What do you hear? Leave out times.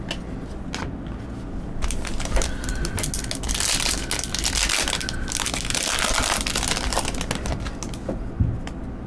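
Baseball trading-card pack wrappers being torn open and crinkled by hand, in several bouts of ripping and rustling with quieter pauses between.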